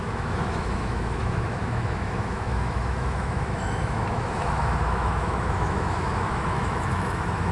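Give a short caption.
City street traffic: the steady rumble of passing motor vehicles.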